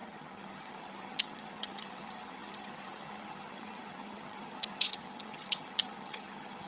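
Small snips cutting thin supports off a fresh, uncured resin 3D print: a few short, sharp clicks, two around one and a half seconds in and a quick cluster of about five in the second half. A steady low hum runs underneath.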